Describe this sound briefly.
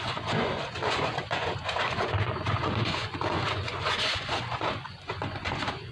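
A cardboard box being handled by hand: irregular taps, scuffs and rubbing of cardboard as it is pressed and slid about on a cutting mat.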